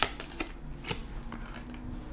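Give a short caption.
A deck of Lenormand cards being shuffled by hand: paper cards rustling and sliding against each other, with a few crisp snaps as cards are pulled from the deck.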